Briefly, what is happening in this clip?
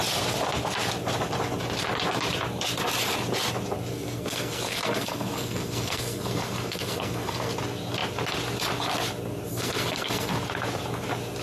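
Heat transfer paper rustling and crinkling in irregular bursts as the sheets are handled, over a steady low hum.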